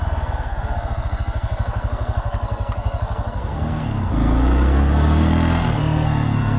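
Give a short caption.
Yamaha Serow's single-cylinder four-stroke engine running on the move.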